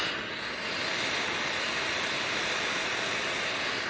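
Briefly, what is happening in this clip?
Handheld gas torch flame hissing steadily as it heats a copper pipe joint for soldering, dipping briefly a few times.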